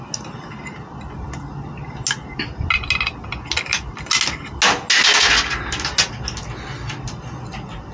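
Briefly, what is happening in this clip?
Cordless drill driving a self-tapping screw into a metal truck cap.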